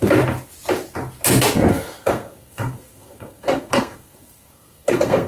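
Scattered short plastic knocks and clicks of a screwdriver and hands working on the white plastic housing of a CNY E900 embroidery machine as its casing screws are undone to open it, with a brief lull about four and a half seconds in.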